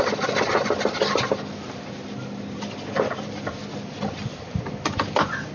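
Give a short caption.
Fast back-and-forth scrubbing of a small hand scrubber on a wet stainless-steel barbecue edge, working at soaked burn marks. Two spells of rapid even strokes.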